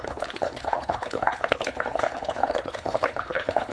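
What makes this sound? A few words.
straw bubbling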